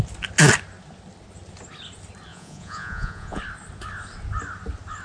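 A crow cawing over and over in the last three seconds, about two harsh caws a second, after a single sharp knock about half a second in.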